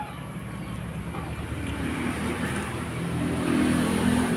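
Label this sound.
vehicle engine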